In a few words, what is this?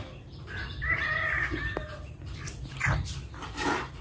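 monkey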